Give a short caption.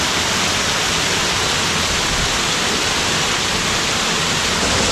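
Steady rush of a small waterfall spilling down a rock face, in a few short cuts.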